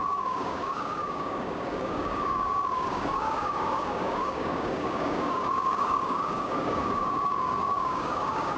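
Blizzard wind: a steady rush of noise with a wavering whistle running through it.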